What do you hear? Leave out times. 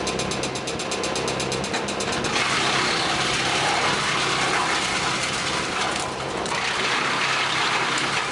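Tractor-driven Jansen BX-62RS wood chipper running steadily.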